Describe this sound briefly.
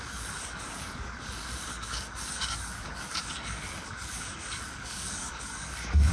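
Cloth rubbing along a wooden hammer handle: a faint, dry, scratchy wiping with small ticks.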